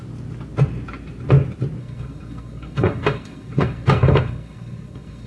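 Kitchen handling at a frying pan on a stove: a few sharp knocks and clatters, one about one and a half seconds in and a cluster between three and four and a half seconds, over a steady low hum.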